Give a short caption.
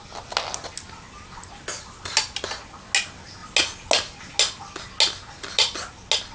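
Light, sharp taps of small hard objects handled by hand.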